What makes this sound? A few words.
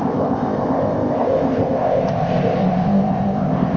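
race engine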